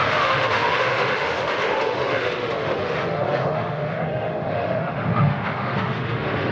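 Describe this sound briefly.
Red Arrows BAE Hawk jets flying past, a loud, steady jet-engine noise whose whine sweeps down in pitch and back up as the aircraft pass.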